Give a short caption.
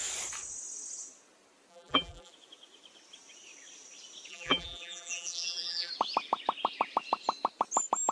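Small birds chirping and twittering in short rising and falling calls.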